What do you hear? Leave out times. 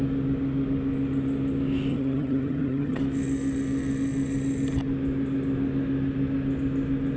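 A steady, low mechanical drone that holds one pitch without rising or falling.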